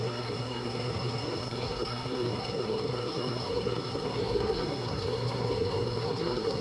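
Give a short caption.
Drill press running steadily as its twist bit cuts a bolt hole through a cast iron brake rotor, drilled dry without lubricant.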